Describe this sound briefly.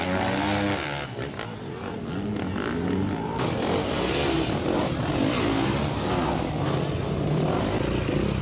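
Enduro dirt bike engines revving in short bursts, their pitch rising and falling as the bikes are worked up a steep slope and over boulders.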